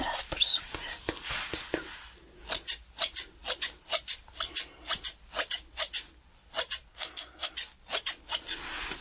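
Hair-cutting scissors snipping through hair in a quick, crisp run of snips, about three or four a second, starting about two and a half seconds in.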